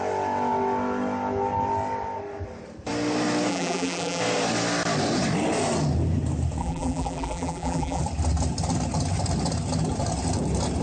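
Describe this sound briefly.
Drag-racing muscle-car engines: a lumpy, rumbling idle.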